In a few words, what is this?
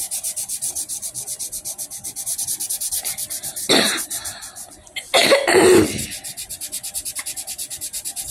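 rubbing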